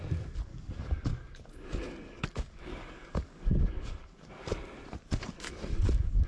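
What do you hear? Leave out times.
A hiker's footsteps on a leaf-covered rocky trail: irregular steps through dry leaves, with sharp clicks and knocks of a trekking pole tip striking rock.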